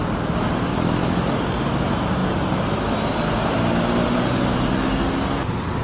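Road traffic noise: a steady hiss of vehicles on a busy road, with the hum of a passing engine rising and falling in the middle. It ends abruptly shortly before the end.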